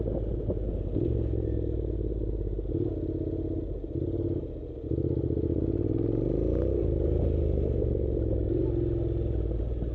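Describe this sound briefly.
Honda NC700's parallel-twin engine running under load on a rough dirt track, its note rising and falling with the throttle.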